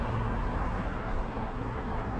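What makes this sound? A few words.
road traffic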